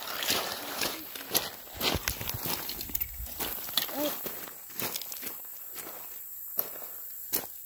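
Footsteps on loose gravel, a run of irregular steps for the first five seconds or so, then quieter, with two sharp clicks near the end.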